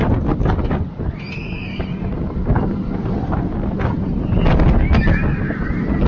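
Wind buffeting the microphone and the rumble of a B&M hyper coaster train running fast on its steel track. High-pitched cries from riders rise over it about one and a half seconds in and again near the end.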